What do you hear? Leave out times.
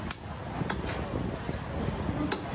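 Heavy cleaver chopping chicken pieces on a wooden log chopping block: about seven sharp strikes, unevenly spaced.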